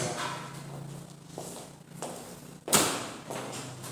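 Contactors in a star-delta motor starter panel clacking: one sharp clack at the start and a louder one about three seconds later, over a low steady hum.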